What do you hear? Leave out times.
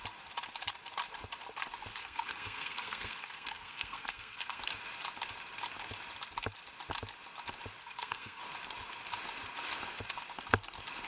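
Rapid, continuous hoofbeats of a ridden horse moving fast on a dirt and gravel track, over a steady hiss.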